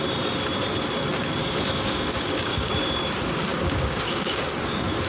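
Steady background noise of a shop with a thin high whine that stops briefly in the middle, and a sharp click right at the start.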